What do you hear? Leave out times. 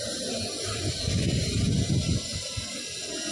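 Steady background hiss of room tone.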